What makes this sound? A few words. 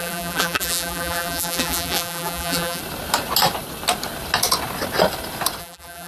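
air blowing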